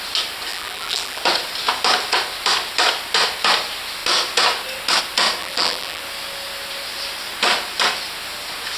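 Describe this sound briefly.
A baby drumming with its hands on a metal butter-cookie tin.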